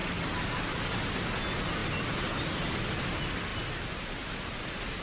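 Steady rushing noise of wind and water on an action camera's microphone.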